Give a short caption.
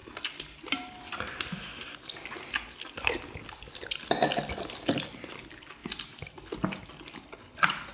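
People eating boiled chicken and broth: spoons and chopsticks clicking against ceramic bowls, with chewing and slurping in several louder stretches.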